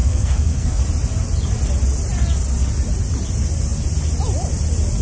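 Outdoor garden ambience: a steady high hiss of insects over a low rumble, with a few faint short chirps about halfway through and near the end.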